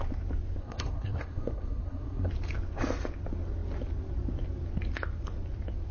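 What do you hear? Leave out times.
Close-miked eating of soft cream cake: wet chewing and mouth sounds with scattered small clicks.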